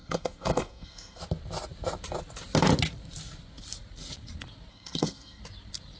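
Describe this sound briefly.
Small parts and tools being handled and worked by hand: irregular clicks, taps and scrapes over a low handling rumble.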